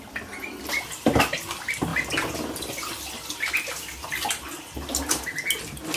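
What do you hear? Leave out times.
Ducklings splashing and paddling in bathwater, with short high peeps scattered throughout and a few sharper splashes.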